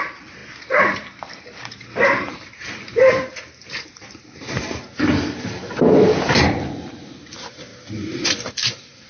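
A puppy giving short whimpering cries and yelps, one about every second at first, with the loudest sudden yelp about six seconds in and a few more near the end.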